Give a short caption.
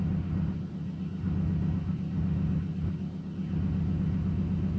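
Vehicle engine idling steadily with a low hum.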